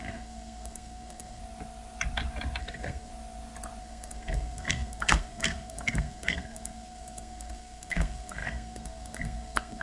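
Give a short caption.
Irregular clicks of a computer mouse and keyboard, some in quick clusters, over a faint steady electrical hum.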